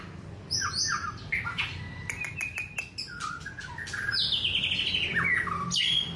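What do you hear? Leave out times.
A caged songbird singing continuously: a long, varied run of whistled phrases, chirps and warbles.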